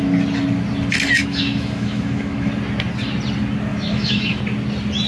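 Church bell's lingering low hum dying away after the ringing, with sparse bird chirps. There is a short scraping noise about a second in.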